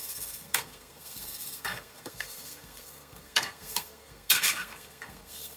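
Frying pans knocking and scraping on a gas hob's pan supports, a few sharp clanks over a steady hiss, with dry-roasted coriander seeds rattling as a pan is lifted and the seeds are tipped into a plastic tub near the end.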